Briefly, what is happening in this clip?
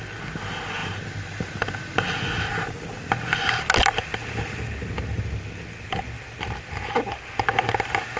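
Wind rushing steadily over the microphone of a camera mounted on a tandem paraglider during takeoff and flight.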